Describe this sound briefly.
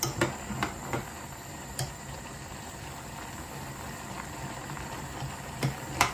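Metal spoon clicking and scraping against a saucepan as bean seeds are stirred and lifted out of boiling water, over the steady sound of the boil.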